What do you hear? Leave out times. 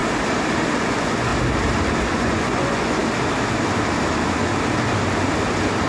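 Steady, loud rushing hiss of heavy rain.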